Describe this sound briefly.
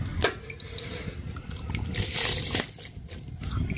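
Starchy water from boiled rice pouring and dripping out of a tilted aluminium pot, strained past a plate held over its mouth into another pot, with scattered clicks and knocks as the metal pots are handled.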